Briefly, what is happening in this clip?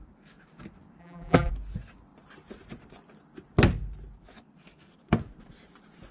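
Plastic engine cover of a Volkswagen Polo Mk4 being pulled up sharply off its push-fit mountings: a series of separate sharp knocks and pops, about six.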